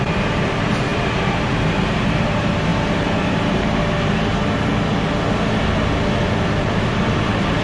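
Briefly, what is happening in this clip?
Engines of heavy boatyard machinery running steadily: a gantry travel lift carrying a yacht, with a forklift working close by. An even engine drone that holds the same pitch throughout.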